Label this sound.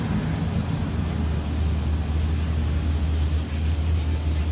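vehicle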